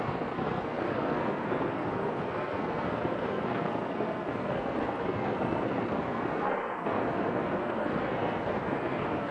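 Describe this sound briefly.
Loud, steady rushing noise of a degraded old camcorder soundtrack in a gymnasium, with no distinct sound standing out.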